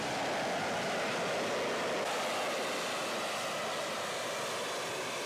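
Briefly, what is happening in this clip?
AV-8B Harrier II jump jet's Pegasus turbofan.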